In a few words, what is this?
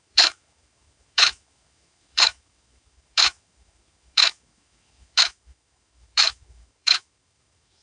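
clock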